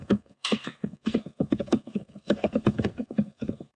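Typing on a computer keyboard: a quick, uneven run of key clicks, several a second, as a sentence is typed.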